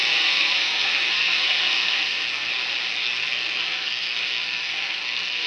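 Steady hiss of static from a National NC-240D tube communications receiver through its matching speaker, tuned to a spot where no station comes through.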